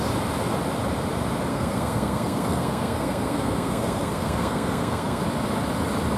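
Steady wash of breaking surf and wind at a river mouth, with a faint low drone underneath.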